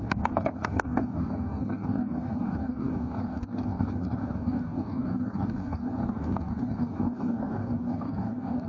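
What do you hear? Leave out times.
Wind rushing over the camera mic and the steady rolling and drivetrain noise of a Specialized Crux Elite X1 cyclocross bike ridden hard through mud, broken by a few sharp knocks as the bike jolts.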